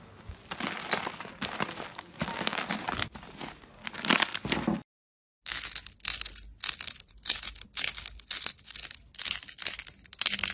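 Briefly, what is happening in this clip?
Hands squishing and stretching thick slime, giving irregular sticky crackles and squelches.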